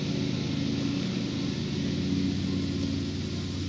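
A motor engine running steadily at idle: an even low hum that holds the same pitch throughout.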